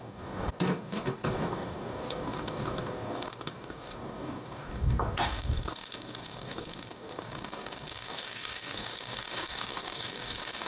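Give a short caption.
Sizzling in a miniature aluminium wok over a tiny gas flame, stirred with a small wooden spatula that taps and scrapes against the pan.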